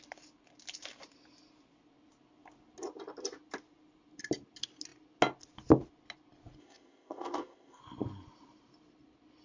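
Clear acrylic card stands and hard plastic card holders being handled and set down on a table: scattered light plastic clicks, taps and rustles, with two sharper knocks about five and a half seconds in.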